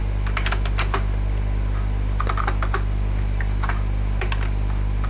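Computer keyboard being typed on: short clusters of a few key clicks with pauses between them, over a low steady hum.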